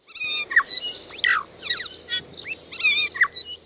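Birds chirping and whistling: a busy run of quick, varied calls and rising and falling whistles that dies away near the end.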